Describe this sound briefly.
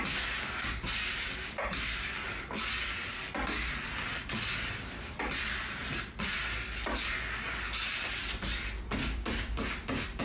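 Hand squeegee rubbing etched-glass vinyl film down onto a window pane in repeated short strokes, mixed with the crinkle of the paper backing being peeled away.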